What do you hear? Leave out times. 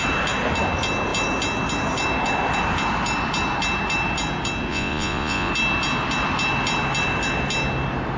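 A bilevel passenger train's cars rolling past over the rails.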